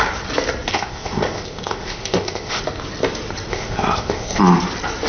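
High-heeled footsteps clicking across a hard floor, about two steps a second. A short, low voice sound, dropping in pitch, is heard about four seconds in.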